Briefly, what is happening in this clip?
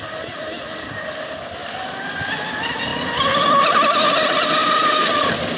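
Volantex Atomic RC speedboat's brushless electric motor whining at high speed over three passes.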